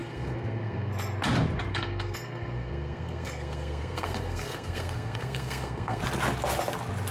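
One sharp knock about one and a half seconds in, as the enclosure door is pushed shut, followed by a few faint clicks and scuffs over a low steady hum.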